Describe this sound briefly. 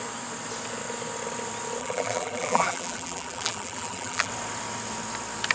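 Insects trilling steadily and high, with a few sharp clicks and two short rising chirps.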